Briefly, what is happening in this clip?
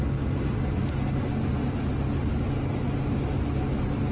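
Combine harvester running, heard from inside the cab while its unloading auger empties corn into a grain cart: a steady low mechanical drone.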